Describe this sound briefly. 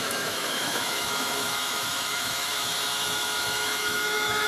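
Built-in coffee grinder of a De'Longhi Magnifica S espresso machine grinding beans.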